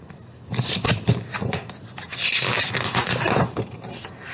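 Paper pages of a book rustling and crackling as they are handled and turned. The sound comes in two spells: a short one about a second in and a longer one from about two to three and a half seconds in.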